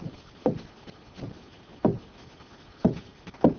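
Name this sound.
taps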